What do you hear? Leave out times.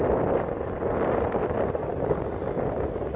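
City traffic with a steady low road rumble and vehicle horns honking.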